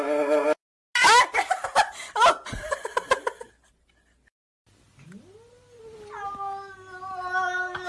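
Cats yowling: a drawn-out yowl breaks off about a second in, followed by a loud burst of sliding, rising and falling yowls. After a short lull a single long yowl rises and is held steadily through the last few seconds.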